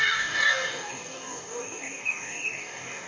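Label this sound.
eagle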